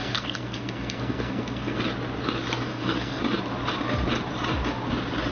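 Two people chewing crunchy watermelon cookies close to the microphone: a dense, continuous run of crackly crunches.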